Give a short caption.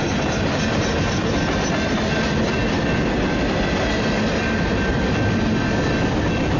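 Freight train's boxcars and covered hoppers rolling past at a grade crossing: a steady loud rumble and clatter of wheels on rail, with a few steady high ringing tones above it.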